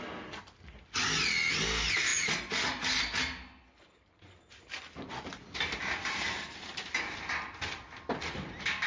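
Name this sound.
cordless drill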